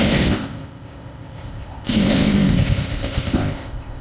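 Industrial sewing machine stitching through dress fabric in two runs: a short burst at the start, then a longer steady run from about halfway to near the end.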